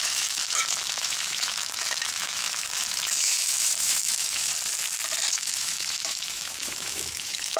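Food sizzling in a hot pan, a steady frying hiss with scattered pops that swells about three seconds in. A brief squeak near the end.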